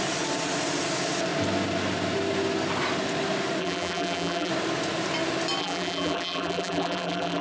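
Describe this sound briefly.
Chickpeas sizzling in oil in a cast-iron tamagoyaki pan over a gas flame.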